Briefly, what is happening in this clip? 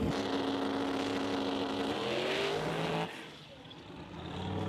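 Turbocharged 427-cubic-inch LS-based small-block V8 of a drag-racing pickup running loud at the starting line.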